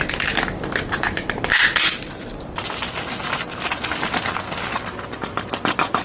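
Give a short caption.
Kitchen handling sounds.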